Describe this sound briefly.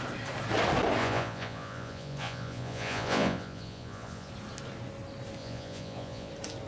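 A few scattered knocks and rustles in a quiet small room.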